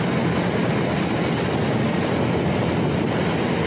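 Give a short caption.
Steady rush of wind and road noise from riding along a city road in traffic, with engine rumble underneath.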